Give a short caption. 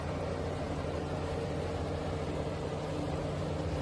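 Shantui DH17 crawler bulldozer's diesel engine running steadily with a low, even drone while the machine pushes sand with its blade.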